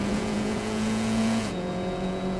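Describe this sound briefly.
Formula Ford race car engine at high revs under full throttle in fourth gear, heard from the cockpit.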